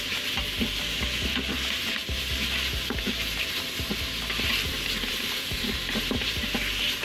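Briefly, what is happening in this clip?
Pork sizzling as it fries without oil in the stainless-steel inner pot of an Instant Pot on sauté, a steady sizzle with small clicks and scrapes from a wooden spatula stirring the meat against the pot. The meat is browning and sticking to the bare steel bottom.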